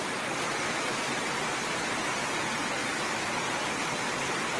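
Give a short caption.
Floodwater rushing as a steady, even noise.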